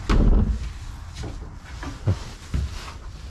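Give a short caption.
A door in the trailer's bedroom being opened and shut.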